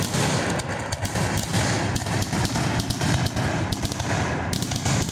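Fireworks going off in quick succession: a dense, irregular string of sharp pops and crackles over a low rumble of bursts.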